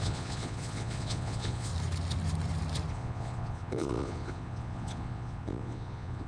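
Hand tools clicking and tapping on the metal cover bolts of a tractor steering box, with one sharper metal clank a little past halfway and a lighter knock later. A low steady hum runs underneath.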